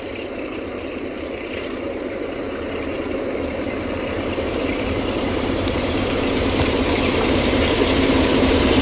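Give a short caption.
An approaching diesel train grows steadily louder and sounds its horn.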